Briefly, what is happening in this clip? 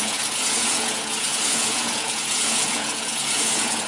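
Supercharged V8 of a front-engine dragster running at a fast idle.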